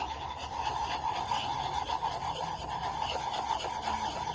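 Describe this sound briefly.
A plastic cup being spun in circles against a wooden floor: a steady scraping, rubbing noise with many small clicks.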